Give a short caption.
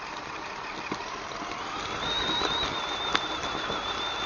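Electric motor and gear train of an Axial SCX10 Deadbolt RC crawler whining as it drives, heard close up from a camera mounted on the truck.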